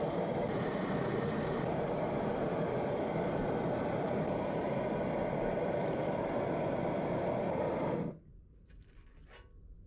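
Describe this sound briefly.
Liquid-fuel camp stove lit with a sharp click, its pressurized burner building up to a loud, steady rushing hiss, with food frying on the griddle over it.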